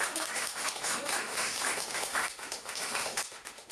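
Audience applauding, many people clapping at once, the applause thinning out near the end.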